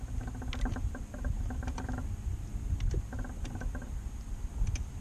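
Fishing reel being cranked, its gears whirring in two spells as a crankbait is retrieved, over a steady low wind rumble on the microphone and scattered light clicks.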